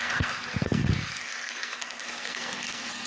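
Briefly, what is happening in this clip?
HO scale model locomotive running on its track, a steady faint whir with a low hum.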